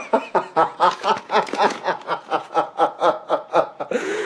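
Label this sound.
laughter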